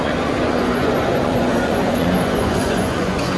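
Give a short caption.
Busy shopping-mall ambience.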